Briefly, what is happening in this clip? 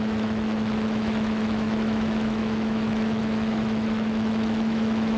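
DJI F550 hexacopter's six motors and propellers running with a steady hum, heard close up from the craft's onboard camera, with wind rushing over the microphone.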